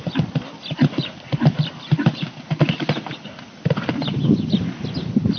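A rapid, uneven series of clopping knocks.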